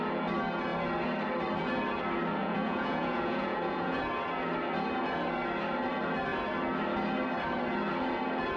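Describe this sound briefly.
Ring of ten church bells being rung down, heard loud and close inside the bell chamber: the bells strike one after another in continuous overlapping rounds as their swing is lowered from full circle to rest.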